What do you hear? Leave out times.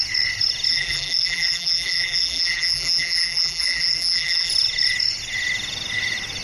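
Night chorus of crickets and other calling insects, several rhythmic trills and chirps overlapping.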